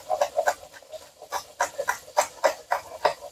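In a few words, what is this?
knife chopping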